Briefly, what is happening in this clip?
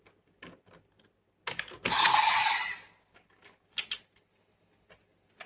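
Hard plastic clicks and clacks as the Fever Slot Raise Buckle is pulled out of a DX Desire Driver toy belt and the toy is handled.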